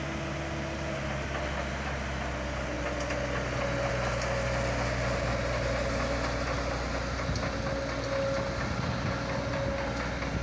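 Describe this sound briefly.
Yanmar diesel engine of a 9-ton wheel-crawler excavator running steadily under load as the machine travels and works, with a steady whine above the engine note.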